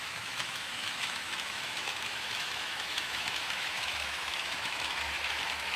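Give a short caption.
Märklin H0 model freight train running on its track: a steady whir from the electric locomotive's motor and the rolling of the wagons' wheels, with a stream of fine clicks over the rail joints.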